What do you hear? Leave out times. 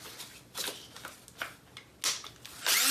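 Milwaukee M18 compact hammer drill/driver running unloaded in two trigger pulls in the latter part, its motor pitch sliding up and down with the trigger. Before that come scattered clicks and knocks from the drill, battery pack and plastic case being handled.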